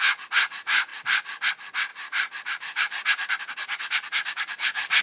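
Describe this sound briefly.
A person panting rapidly.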